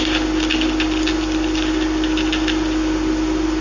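Small clicks and crinkles of plastic film-strip ribbon and paper being handled on a scrapbook layout, thinning out after about three seconds, over a steady low electrical hum.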